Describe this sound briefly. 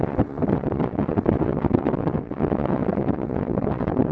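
Steady wind rush buffeting the microphone of a camera on a moving motorcycle at road speed, fluttering throughout, with the motorcycle running underneath.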